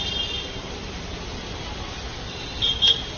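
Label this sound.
traffic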